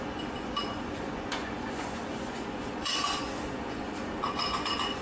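Kitchen utensils clinking against a bowl and dishes: a few scattered light taps, one sharp louder clink with a brief ring about three seconds in, then a quick run of small clinks near the end.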